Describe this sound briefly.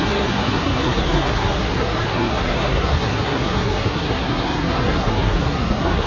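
Ocean surf breaking and washing in, from chest-high typhoon swell.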